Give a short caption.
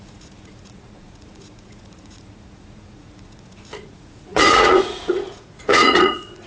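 Steel chain and the 20 kg iron weight plate hanging from it clanking as the plate is lifted and set down.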